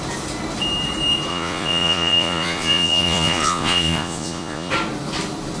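Tram door-closing warning: four high beeps while the sliding doors close with two heavy thuds, the second thud the loudest, over the tram's steady low hum.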